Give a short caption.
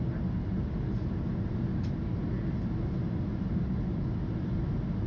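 Steady cabin roar of a Boeing 777-200ER in flight, heard from a window seat over the wing: its Rolls-Royce Trent engines and the rush of air along the fuselage, mostly a low rumble, during the descent.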